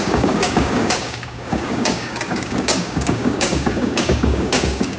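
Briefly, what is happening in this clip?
Rescue stretcher with a geared-up firefighter being hauled up steel stairs, with boots on the treads.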